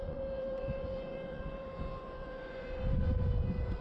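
Electric RC plane's motor and propeller whining at a steady pitch overhead, the note sagging slightly lower over the seconds. Wind buffets the microphone about three seconds in.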